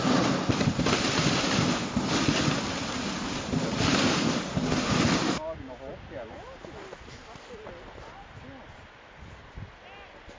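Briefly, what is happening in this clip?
Dog sled running over snow: a loud, steady hiss of the runners and wind on the microphone, with scattered knocks.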